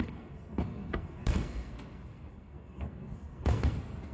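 Aerial firework shells bursting: a string of sharp booms, the loudest about one and a half seconds in, with a quick pair close together near the end.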